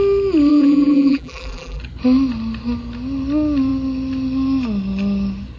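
A person humming a slow, wordless tune with closed lips, holding long notes that step downward in pitch. The humming breaks off for about a second partway through, then picks up again on lower notes and stops shortly before the end.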